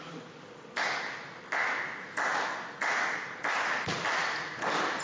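Table tennis rally: the celluloid ball cracking off bats and table in a steady back-and-forth rhythm of roughly one and a half strikes a second, starting about a second in, each hit ringing out in the hall's echo. A duller thud about four seconds in.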